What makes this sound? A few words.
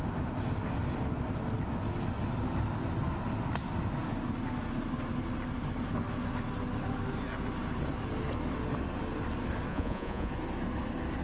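SUV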